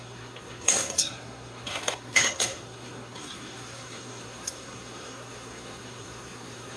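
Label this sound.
ice in glass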